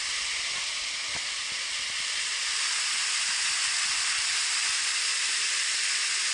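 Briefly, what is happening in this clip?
Waterfall pouring down a steep rock face.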